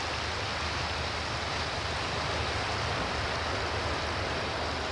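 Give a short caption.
Small sea waves washing and lapping among shoreline rocks.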